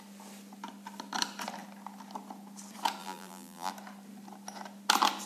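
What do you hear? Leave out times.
Scattered small clicks and knocks of a plastic and metal door-entry outdoor panel and its wires being handled and pressed into place on a table.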